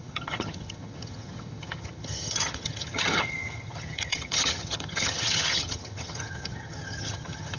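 Pruning shears snipping off a leafy shoot from the trunk of a lộc vừng (Barringtonia) tree, with the leaves rustling as they are handled. One sharp snip about four seconds in is the loudest sound.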